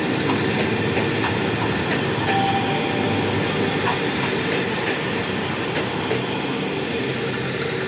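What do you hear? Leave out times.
Passenger coaches of a departing train rolling slowly past: a steady rumble of steel wheels on rail, broken by irregular clicks as the wheels cross rail joints.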